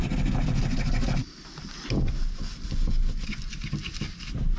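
Scratchy rubbing and scraping of hand work on a turbocharger's metal housing. It comes in two spells, with a short lull and a light tap between them.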